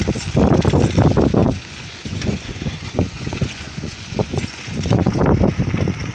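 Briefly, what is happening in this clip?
Bicycles rolling over a gravel dirt road.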